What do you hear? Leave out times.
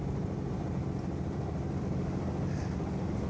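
Small helicopter's engine and rotor running steadily, heard from inside the cabin.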